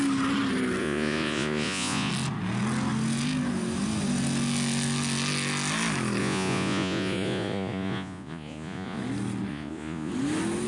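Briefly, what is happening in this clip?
Off-road racing trucks and buggies driven flat out, their engines revving up and falling back over and over as they power along the dirt course.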